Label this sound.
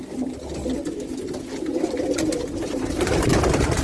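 pigeon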